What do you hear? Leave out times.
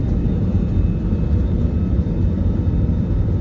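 Airbus A320 cabin noise from a seat over the wing while the jet moves on the ground: a steady low rumble of the engines and wheels.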